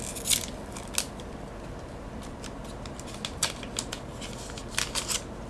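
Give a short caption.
Trading cards and a foil booster-pack wrapper being handled.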